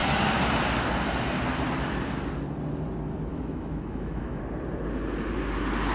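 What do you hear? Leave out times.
Road traffic: two cars pass close by one after the other, each a swell of engine and tyre noise that rises and fades.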